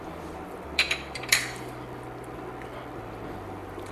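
A spatula stirring thick peanut sauce in a pan, with a few short knocks and scrapes against the pan about a second in and again about half a second later. A faint low hum runs underneath.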